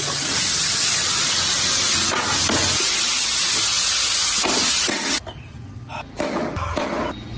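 Sharp clicks in three pairs over a steady hiss that cuts off sharply about halfway through: the hinged doors of a hand-carved wooden model car being opened and shut.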